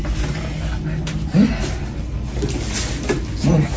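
Two short hummed "mm" acknowledgments from a person, about one and a half seconds in and again near the end, over a low steady room hum.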